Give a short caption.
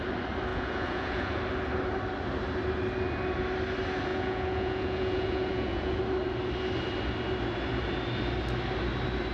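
Airbus A330 Voyager's Rolls-Royce Trent 700 turbofan running at low power: a steady hum under a high jet whistle.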